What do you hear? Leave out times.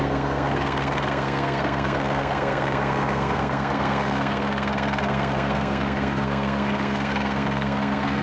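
Light single-engine helicopter hovering and manoeuvring low overhead with a load slung on a long line beneath it. The rotor and engine run at a steady, loud level, with a fast rotor beat under a steady engine hum.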